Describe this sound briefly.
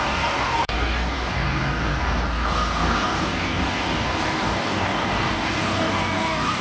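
Heavy trucks driving slowly past with their engines running low, under people shouting and calling out.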